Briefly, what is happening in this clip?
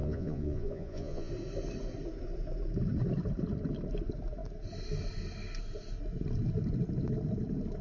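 Scuba diver breathing through a regulator, heard underwater.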